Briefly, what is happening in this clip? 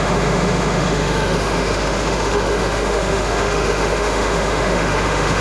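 Massey Ferguson 385 tractor's diesel engine running steadily at low revs.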